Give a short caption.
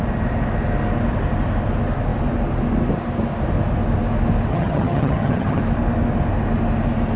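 Steady low rumble and drone of a large LNG-powered container ship's machinery as it passes close by, with a few constant hum tones over a broad rumble.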